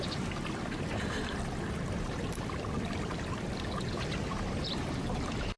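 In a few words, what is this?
ambient noise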